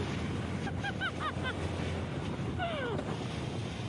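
Wind buffeting the microphone on a moving scooter, a steady heavy rumble, with a woman's laughter about a second in and a falling whoop near three seconds.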